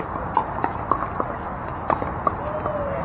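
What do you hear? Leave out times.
Pickleball paddles striking a plastic ball in rallies on the surrounding courts: a string of sharp, hollow pops at irregular intervals.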